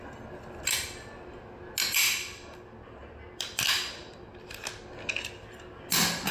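Sharp metallic clicks of a plunger-type barrel lock meter key working a brass barrel lock on an electric meter ring, about one a second. Near the end a quick run of clacks comes as the unlocked lock and ring are handled.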